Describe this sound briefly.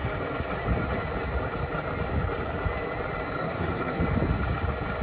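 Cordless drill spinning a hand-fed grain mill's rollers, steadily crushing malt for brewing.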